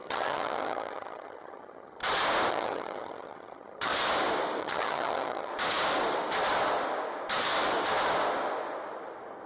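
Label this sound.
handgun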